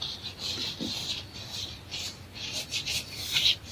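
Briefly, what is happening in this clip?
Chunks of pressed baking soda crumbled and rubbed between the fingers.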